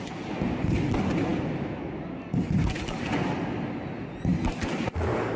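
Aerial fireworks going off: a string of sharp bangs over continuous crackling.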